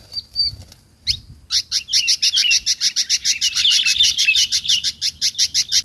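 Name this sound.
bulbul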